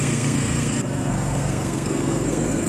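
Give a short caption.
A motor vehicle's engine running steadily: a low hum over a haze of road and engine noise.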